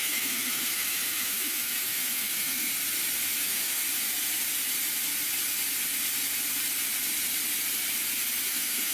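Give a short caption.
FDY yarn spinning and drawing machine running.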